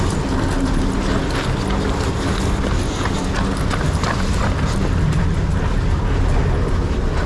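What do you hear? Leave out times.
Footsteps walking on a paved concrete promenade, a steady run of steps over a low, even rumble.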